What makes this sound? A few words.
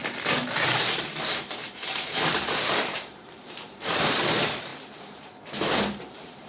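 plastic wrap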